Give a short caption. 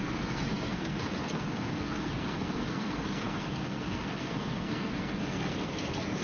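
Freight train of aluminium coal gondolas rolling past at close range: steady noise of steel wheels running on the rails, with no letup.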